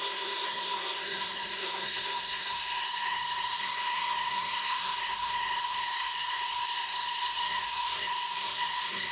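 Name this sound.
air sander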